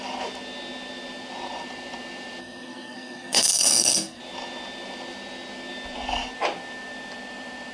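A MIG welder's arc crackling in one short tack weld of under a second, a little after three seconds in, on a steel camshaft. A steady electrical hum sits underneath, with a couple of light knocks from handling the parts near the end.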